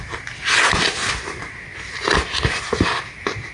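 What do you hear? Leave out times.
Scored polypropylene sheet being bent along its score lines and pinched into creases by hand: irregular crackles and clicks as the plastic flexes and folds.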